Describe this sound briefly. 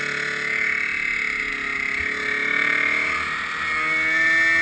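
Small engine of a converted riding lawn tractor with a tall straight exhaust stack, running under load.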